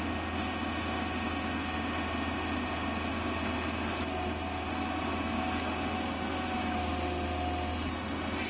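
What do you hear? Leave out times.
John Deere 320 skid steer loader's diesel engine running steadily under load while the plow blade pushes snow.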